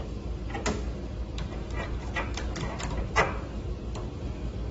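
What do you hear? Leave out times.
Scattered light metal clicks and taps as the knurling tool and tool post of a stopped mini metal lathe are set by hand against the workpiece, with a few clustered runs of clicks, over a low steady background hum.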